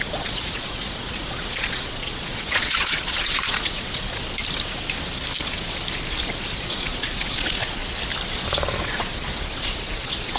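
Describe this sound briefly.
Wild boar and their striped piglets rooting and feeding in a muddy ditch, heard faintly: scattered rustling and small clicks, with a few soft grunts.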